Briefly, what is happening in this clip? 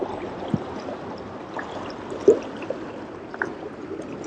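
Shallow stream running over rocks.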